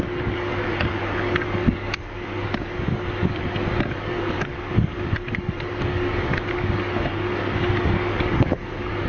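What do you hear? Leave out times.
Small metal clicks and knocks, irregular throughout, as the parts of a hand-cranked grinder are handled and fitted together, over a steady hum.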